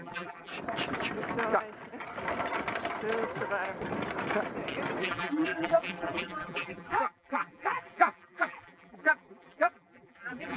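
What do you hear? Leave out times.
Single-horse marathon carriage driven fast through a combined-driving course.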